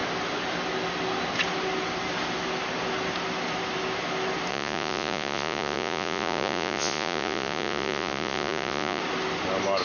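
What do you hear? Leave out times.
Steady machine hum made of several held low tones, with scattered faint clicks.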